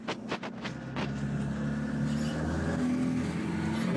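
Land Rover Defender 90's diesel engine heard from inside the cab while driving over rough quarry ground: the engine note dips briefly at the start, with several knocks in the first second, then pulls steadily and grows louder, rising in pitch about three seconds in.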